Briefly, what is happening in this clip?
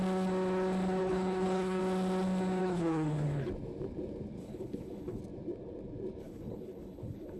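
RC model plane's motor and propeller running at steady high throttle, a loud even buzzing tone heard from the onboard camera.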